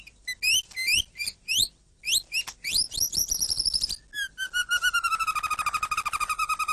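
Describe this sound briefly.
White-rumped shama (murai batu) singing loudly: sharp clicks and quick rising whistled notes.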